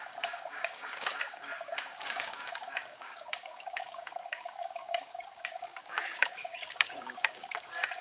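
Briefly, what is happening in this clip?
Water trickling and dripping into a small pond, a dense, irregular patter of small splashes.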